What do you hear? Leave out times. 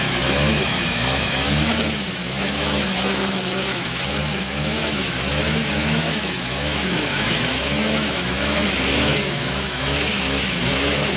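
Two-stroke Stihl brushcutter engine under load while cutting thick grass and brush.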